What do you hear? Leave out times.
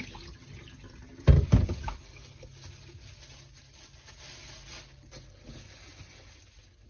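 Water splashing in a glass bowl in a stainless steel sink as gloved hands rinse raw chicken, with a few sharp knocks.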